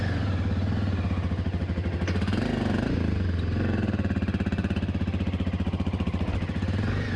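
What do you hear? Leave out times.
Single-cylinder dual-sport motorcycle engine pulling at low revs in low gear up a slippery mud slope, the revs rising and falling with the throttle.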